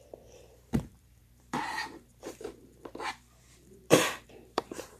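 A boy coughing several times in short bursts, the loudest about three and a half seconds in, with a single knock about half a second in.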